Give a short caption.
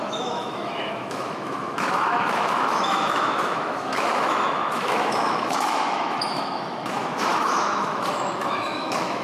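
One-wall racquetball rally: repeated sharp smacks of the ball off racquets, the front wall and the floor, echoing in a large hall, over background voices.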